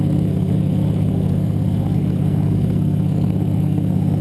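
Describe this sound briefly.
Single-engine floatplane's engine and propeller running steadily, loud and unchanging, heard from inside the cockpit.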